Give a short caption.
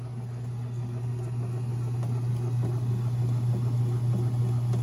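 Bread machine motor running with a steady low hum as its paddles knead dough.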